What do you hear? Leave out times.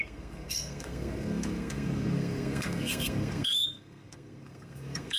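A pied starling (jalak suren) calling over and over: loud, short whistles and harsh notes that glide sharply up and down, coming in quick clusters.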